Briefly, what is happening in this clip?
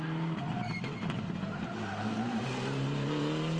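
Mitsubishi Lancer Evolution rally car's turbocharged four-cylinder engine at full throttle.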